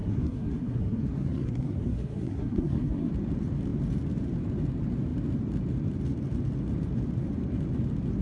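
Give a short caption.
Boeing 737-900 cabin noise: the CFM56-7B jet engines and the airframe making a steady low rumble heard inside the cabin while the plane taxis on the ground, with no spool-up of the engines.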